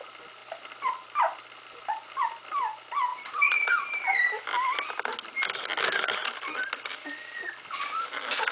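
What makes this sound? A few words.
puppy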